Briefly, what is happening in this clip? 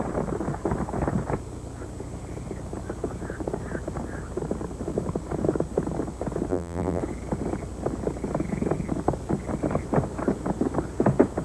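Hooves of several horses clopping irregularly on a dirt track as riders move along at a walk. A steady low hum and a thin high-pitched whine from the worn videotape run underneath.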